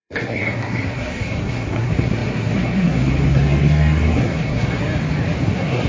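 Audience chatter from a crowd, with a steady low rumble that swells around three and a half seconds in.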